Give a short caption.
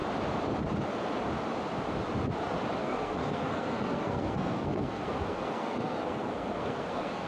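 Rough sea surging and breaking, a steady wash of surf, with wind rumbling on the microphone and a few brief bumps from gusts.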